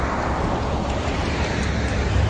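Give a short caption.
A car driving past on the street.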